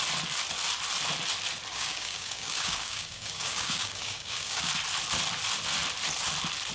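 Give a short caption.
Disposable plastic gloves crinkling as gloved hands toss and squeeze seasoned spinach in a glass bowl.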